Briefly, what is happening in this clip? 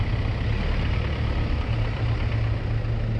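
Off-road 4x4 driving.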